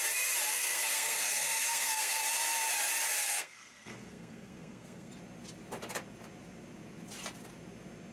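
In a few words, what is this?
circular saw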